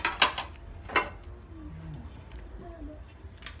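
A spoon clinking against a rice bowl and plates as rice is served: a quick run of clinks at the start, another about a second in, and a fainter one near the end.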